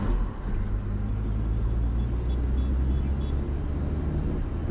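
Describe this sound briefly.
Car engine and tyre noise heard from inside a moving car's cabin: a steady low hum that shifts a little in pitch with speed, over the rumble of city traffic.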